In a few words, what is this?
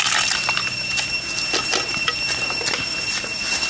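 pouring water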